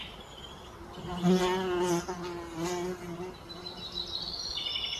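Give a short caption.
A flying insect buzzing close by.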